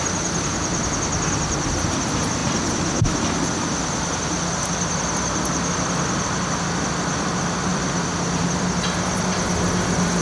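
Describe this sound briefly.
Insects trilling steadily at a high pitch, over a low steady hum.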